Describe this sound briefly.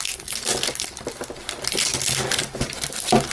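Foil wrapper of a 2000 Topps football card pack being crinkled and torn open by hand.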